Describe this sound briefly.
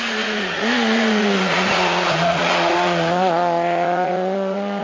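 Citroën Saxo rally car's engine at high revs as it approaches and passes.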